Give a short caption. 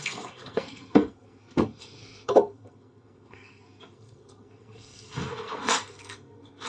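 Kitchen tap running in short spells, with a few sharp clanks of kitchenware in the sink.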